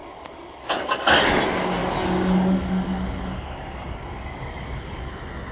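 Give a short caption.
Freight train passing.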